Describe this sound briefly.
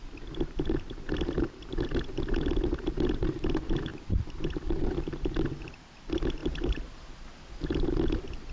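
Bicycle rattling and knocking over a rough dirt trail: an uneven run of knocks, crackles and rumbling that comes and goes.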